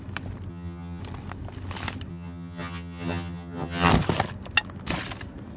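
Plastic and paper packaging rustling and crinkling in irregular bursts as bags of pet food and cat litter are shifted by hand in a dumpster, with one sharp click about four and a half seconds in.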